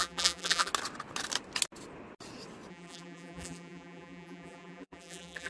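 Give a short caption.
Hands handling craft materials on a tabletop.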